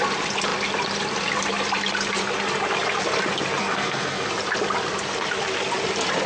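Water trickling and splashing steadily in an aquaponics system's pipework and raft bed, with many small drips scattered through it.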